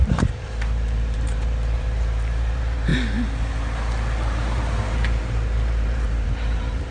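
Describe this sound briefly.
A steady low engine hum, as of a vehicle idling nearby.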